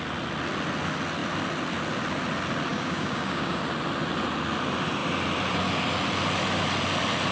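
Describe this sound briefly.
Big-rig diesel engine run at full throttle under heavy load, dragging a weight-transfer pulling sled: a loud, steady drone with no let-up.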